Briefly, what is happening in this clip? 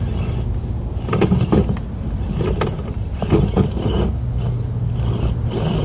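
Axial SCX10 rock crawler's Holmes Hobbies Torquemaster 27T brushed motor and gearbox whirring in short bursts as it crawls over rocks, with several clicks and knocks along the way.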